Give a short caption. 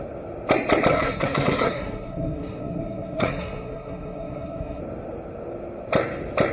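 Airsoft gun shots.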